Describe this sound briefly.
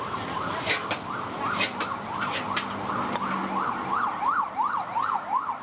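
A siren in rapid yelp mode.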